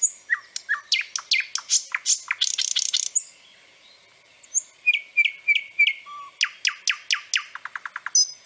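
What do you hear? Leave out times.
Thrush nightingale singing.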